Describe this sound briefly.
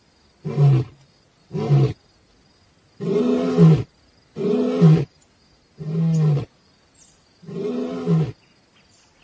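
Male lion roaring.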